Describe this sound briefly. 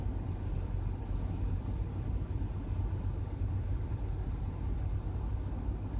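Steady drone of a vehicle driving at motorway speed, heard inside the cabin: a deep engine-and-road rumble with tyre noise.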